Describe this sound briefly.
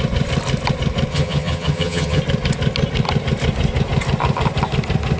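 A small engine running steadily with a rapid, even low beat, with occasional sharp knocks over it.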